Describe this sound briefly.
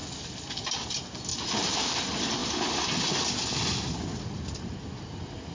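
Caterpillar hydraulic excavator engine running steadily while it digs broken rock.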